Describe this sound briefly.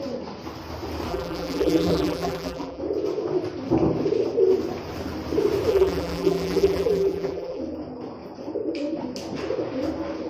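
Several domestic pigeons cooing over one another, continuously.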